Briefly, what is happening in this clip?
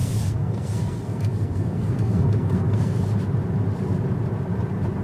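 Tesla electric car's tyres and suspension rumbling steadily over a rough, potholed road, heard from inside the cabin, with no engine note.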